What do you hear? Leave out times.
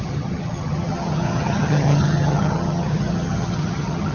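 Motor traffic passing on a nearby road.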